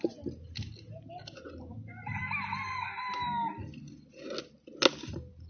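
A rooster crowing twice, one crow about two seconds in and another starting near the end, with a single sharp knock a little after four and a half seconds in.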